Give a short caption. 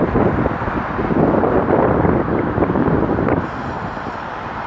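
Wind buffeting the microphone of a camera on a moving bicycle, rising and falling in gusts.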